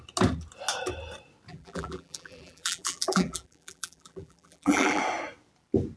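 Handling noise from a burnt-out wall receptacle being pulled out of its electrical box: scattered light clicks and knocks as the receptacle and its stiff, charred wires are worked loose, then a short scraping rub a little before the sound stops.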